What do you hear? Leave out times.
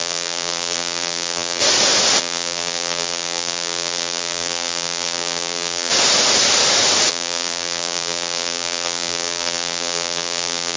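Small waterfall pouring over a stone ledge into a plunge pool: a steady, unbroken rush and splash of falling water.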